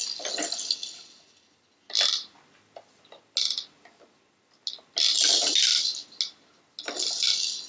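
Plastic toy globe on a baby activity center rattling as it is turned by hand. It comes in several short bursts separated by near-silent gaps.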